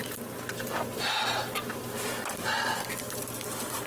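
Two soft breaths and a few light handling clicks over a low steady hum, in a small enclosed space.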